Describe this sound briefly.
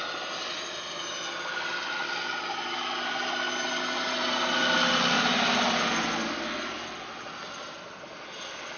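Large-scale RC Mil Mi-8 model helicopter in flight: a steady mechanical whine with rotor noise, loud while it hovers close and fading as it flies off.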